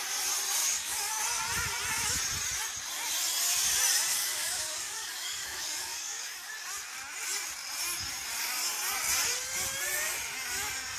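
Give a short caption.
Radio-controlled model car running on a dirt track, its small motor whining and rising and falling in pitch as it speeds up and slows through the corners.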